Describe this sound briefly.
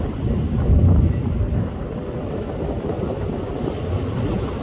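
Wind buffeting the microphone on a moving boat.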